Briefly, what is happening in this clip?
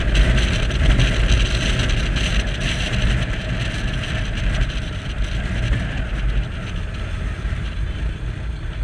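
Motorcycle riding at road speed, its engine and road noise under a heavy wind rumble on the microphone, easing gradually quieter.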